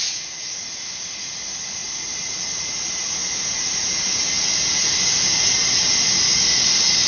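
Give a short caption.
Compressed air hissing through an air chuck into a side-by-side tire on a beadlock wheel, filling it to force the back bead out and seat it against a ratchet strap.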